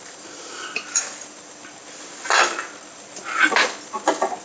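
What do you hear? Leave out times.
Small hard objects being handled and set down on a desk: a handful of separate sharp clinks and knocks.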